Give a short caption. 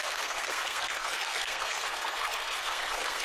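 Shallow stream running over rocks: a steady, even trickling and babbling of water with no deep roar.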